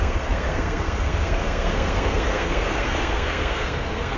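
Rolls-Royce Trent 892 engines of a Boeing 777-200ER taxiing: a steady rushing jet roar with a deep rumble underneath.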